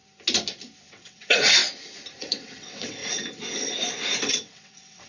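Metal clinks, knocks and scraping as a freshly threaded workpiece is loosened and pulled out of a Colchester metal lathe's chuck, with a short knock about half a second in, the loudest clatter about one and a half seconds in, and a longer scrape near the end.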